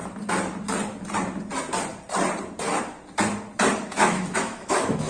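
Steel trowel slapping and scraping through wet cement mortar in a metal mortar pan as it is mixed, in quick strokes about three a second.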